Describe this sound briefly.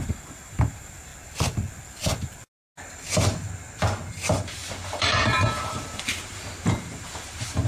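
Water with pork ribs boiling under a glass pan lid to blanch the ribs.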